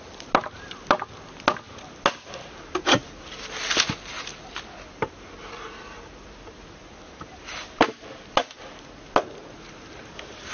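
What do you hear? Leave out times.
Machete chopping into green bamboo culms.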